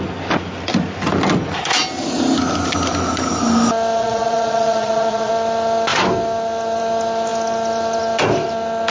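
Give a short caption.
A few loose knocks and clicks.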